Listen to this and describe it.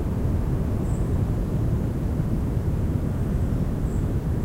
UK Deciduous Woodland in late Winter with wind through trees
Unprocessed wildtrack audio recorded with a Tascam DR-22WL with a Rycote softie on the ground in a woodland in North Somerset (Weston-super-Mare) in late winter. There was a strong wind in the canopy above, which was ebbing and flowing throughout the recording. Buds were just starting to burst on smaller tress and this was recorded at 11AM in the morning, during a lull while no visitors were walking through the area. The surrounding vegetation was mostly large beech trees, with undergrowth of ash and a very big holly bush, from which a European Robin (Erithacus rubecula) was singing. A pretty clean recording, if you're looking for something wind the sound of wind in it, but otherwise the wind is quite loud and might be distracting. A second version was recorded just after this, and is included in this same collection.